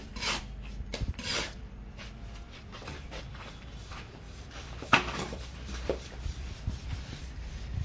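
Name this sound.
trowel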